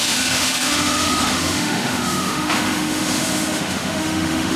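A Cat 573C feller buncher's engine and hydraulics running steadily under load. Surges of hissing noise come near the start and again about a second in.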